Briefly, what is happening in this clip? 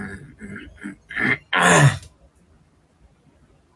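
A man's wordless vocal sounds: two short pitched sounds.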